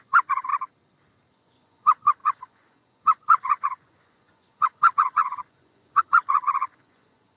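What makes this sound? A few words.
animal calls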